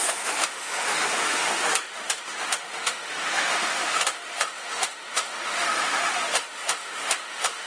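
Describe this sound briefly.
Caledonian Railway 0-6-0 steam locomotive No. 828 working past with a rapid, even exhaust beat that grows louder as it approaches.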